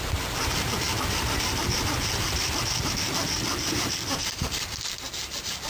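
Hand saw cutting through wood in a run of rhythmic back-and-forth strokes, a sharp knock about four seconds in, then a quicker run of strokes that stops shortly before the end.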